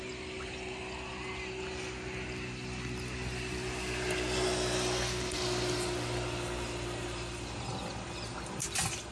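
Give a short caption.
A motor vehicle's engine hum swells and fades, like a vehicle passing.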